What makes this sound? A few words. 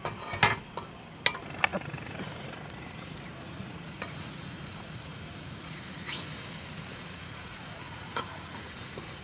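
sizzling food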